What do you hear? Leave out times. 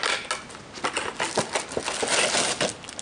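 Thin plastic packaging bags crinkling as hands pull a foam squishy toy out of its package and squeeze it through its clear wrap.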